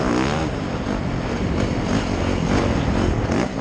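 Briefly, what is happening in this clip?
Dirt bike engine being ridden hard, its pitch rising and falling again and again as the rider throttles on and off and shifts through the gears.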